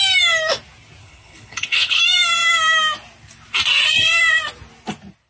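A cat meowing three times, each meow a drawn-out call that falls slightly in pitch, with short gaps between them.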